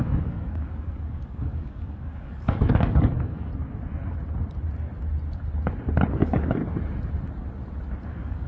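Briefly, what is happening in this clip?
Fireworks display: a dense run of shell bursts and crackling over a constant low rumble.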